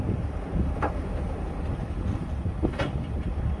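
Wind buffeting the microphone over the steady running of a telehandler's engine, with two brief sharp sounds, one about a second in and one near three seconds.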